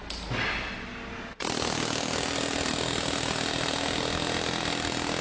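Ingersoll Rand 135MAX .401-shank pneumatic air hammer firing continuously with its bit pressed into a steel test fixture: a rapid, steady hammering that starts abruptly about one and a half seconds in and runs for about five seconds. A brief click comes before it.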